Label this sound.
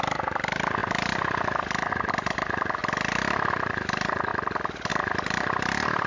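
motorcycle engine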